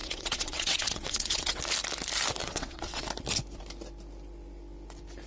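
Foil wrapper of a Pokémon trading card booster pack being torn open and crinkled by hand, a dense crackling that stops about three and a half seconds in.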